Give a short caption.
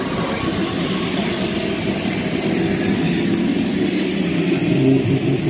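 GWR Hall class steam locomotive No. 4953 'Pitchford Hall' moving slowly past at close range.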